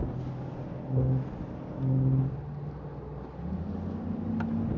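Bass boat's outboard motor running, swelling twice and then rising in pitch about three and a half seconds in as the boat gets under way.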